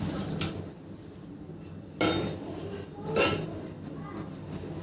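A flat metal spatula knocking and scraping against an aluminium cooking pot while cooked rice is spread in it: a few separate clinks, the loudest about two and three and a half seconds in, then light ticks.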